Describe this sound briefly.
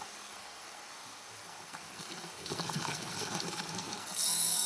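Scuba diver breathing through a regulator underwater.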